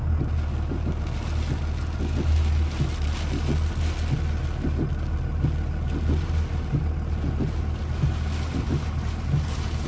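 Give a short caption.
Storm rain and wind beating on a car, heard from inside the cabin as it drives slowly through flooded streets, over a steady low rumble of engine and wind.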